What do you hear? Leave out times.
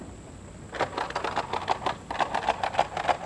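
Mountain bike's rear hub ticking rapidly as the rider coasts.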